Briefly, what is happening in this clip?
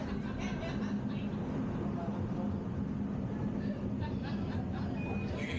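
Simulated Space Shuttle launch rumble from a motion-simulator ride's sound system, a steady deep roar through the ascent.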